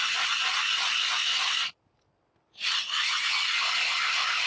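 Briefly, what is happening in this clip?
Hand ice auger being turned and cutting down through lake ice, a steady scraping, rasping grind with fine rapid ripples from the blades shaving ice.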